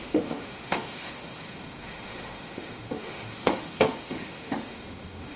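Ground shallot, garlic and red chili paste sizzling in hot oil as it is sautéed in a stainless steel pan, stirred with a metal spatula that clinks and scrapes against the pan now and then.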